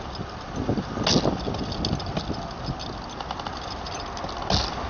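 A solar-roofed recumbent trike rolling on asphalt with a low, even road noise, broken twice by a sharp knock about three and a half seconds apart.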